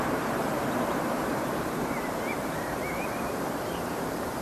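Boeing 757-200 airliner climbing away after takeoff: a steady, low jet-engine rumble, slowly fading as the aircraft recedes.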